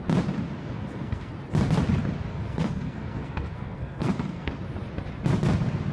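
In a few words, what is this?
fireworks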